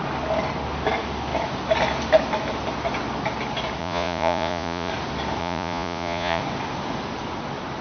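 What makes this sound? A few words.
ticks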